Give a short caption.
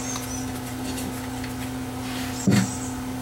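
Aerosol contact cleaner sprayed through its thin extension straw into a sealed switch inside an amplifier.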